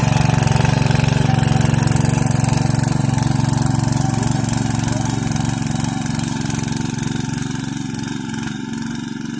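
Small engine of a walk-behind power tiller running steadily under load as its rotary tines churn wet soil, growing gradually fainter from about halfway through as the tiller moves away.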